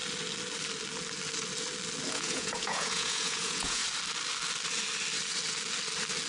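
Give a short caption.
Fish fillets sizzling in oil in a non-stick frying pan on a portable gas stove, a steady hiss that slowly grows louder. There are a few light clicks from metal tongs.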